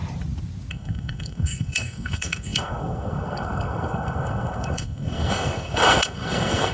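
A jet torch lighter clicking a few times as it sparks, then its blue flame hissing steadily for about two seconds while it lights a candle. It is followed by handling rustle and a sharp click near the end.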